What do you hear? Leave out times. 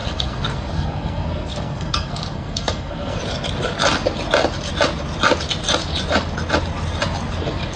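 Hard clear ice being bitten and chewed.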